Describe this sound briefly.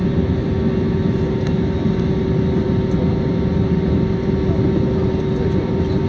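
Steady jet engine and airflow noise of an airliner taxiing, heard inside the cabin: a constant rumble with a steady hum over it.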